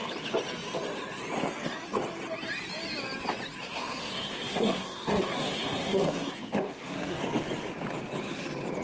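Electric radio-controlled monster trucks racing on dirt: the whine of their motors and gearboxes rising and falling as they accelerate, with a series of thuds as they hit and land off ramps, the sharpest a little past the middle.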